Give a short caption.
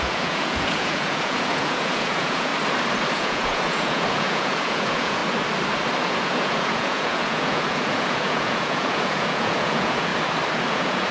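River water rushing steadily through a rocky gorge.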